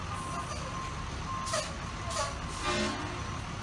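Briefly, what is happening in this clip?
Diesel engines of heavy fire apparatus, a fire department bus and truck, running with a steady drone.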